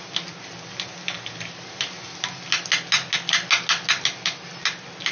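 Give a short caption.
Spoon clicking against the sides of a bowl while stirring a rice-and-gram-flour batter.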